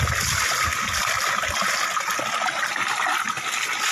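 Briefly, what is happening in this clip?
Water running steadily from a pipe spout and splashing into a plastic bucket.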